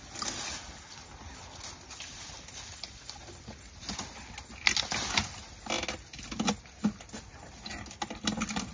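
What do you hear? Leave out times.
Elephants browsing in dry grass and bush: quiet, irregular rustling, crackling and snapping of twigs and leaves as they pull and strip vegetation and chew.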